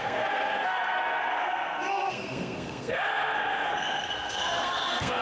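A volleyball struck hard once near the end, echoing in a large gym hall, over players and spectators shouting throughout.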